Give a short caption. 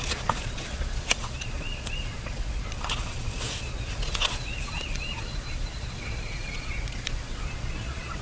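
Wild turkey toms gobbling in short loud bursts several times.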